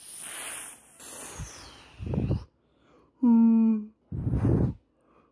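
A person's voice making wordless sounds: a breathy whoosh, then a hummed note held for under a second, a noisy breath, and a second held hum near the end.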